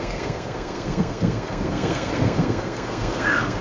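Steady low rumble and hiss of background noise inside a vehicle cabin.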